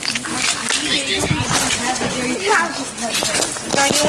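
Children's voices calling out in the background, not close to the microphone, with a few sharp clicks and knocks.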